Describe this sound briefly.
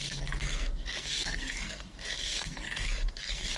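Wacaco Nanopresso hand espresso maker being pumped by hand.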